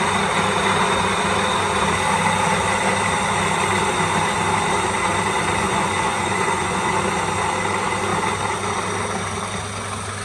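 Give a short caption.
Electric motor of a mini flour mill running steadily while its grinding head mills grain into powder: a continuous hum under the noise of grinding.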